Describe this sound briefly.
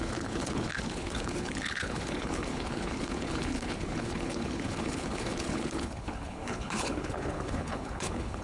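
Firewood burning inside a small stainless-steel camping wood stove, crackling with sharp pops now and then, under a pan of noodle soup boiling on the stove top.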